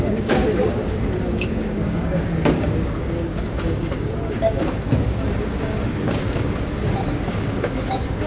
Gesundbrunnencenter - Realmarkt, Kasse
18.03.2009 20:00 REAL supermarket, at the cash, closing hour.
Berlin, Germany, 18 March